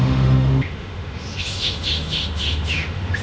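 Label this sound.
monkey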